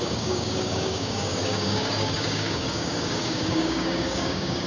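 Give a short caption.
A steady drone of road traffic, with the engine of a vintage flatbed truck as it drives away through an intersection.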